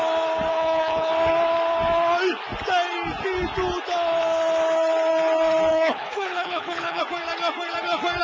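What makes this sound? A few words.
commentator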